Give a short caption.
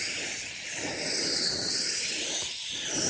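Gravity-feed air spray gun hissing as it sprays primer onto a plastic bumper.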